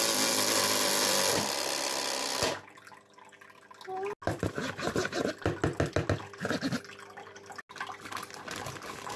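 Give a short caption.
Plastic parts of a Greedy Granny game toy clicking and clattering as they are handled, in quick runs of sharp clicks, along with a plastic wrapper rustling and crinkling.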